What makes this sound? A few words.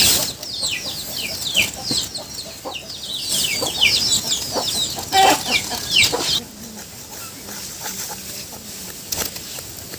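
chicken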